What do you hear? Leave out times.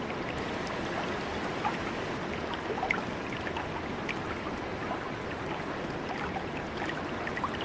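Steady rush of water from the Tokaizu River at Narusawa Falls, with many small splashes ticking through it.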